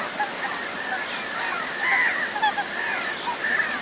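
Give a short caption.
A flock of geese calling.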